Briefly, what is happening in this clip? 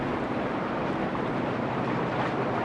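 Boat engines running steadily, with the wash of waves over them.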